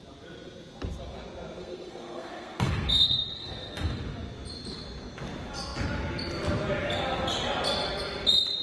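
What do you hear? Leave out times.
Basketball bouncing on a hardwood gym floor during a youth game, each bounce a sharp thud that echoes around the large hall, over the chatter of players and spectators.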